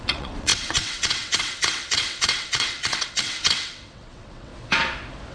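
A small hammer tapping on the welded-up clutch fork pivot boss of a Ford manual transmission bellhousing: about a dozen sharp metal taps, evenly spaced at about three a second, ending about three and a half seconds in, followed by a couple of softer knocks.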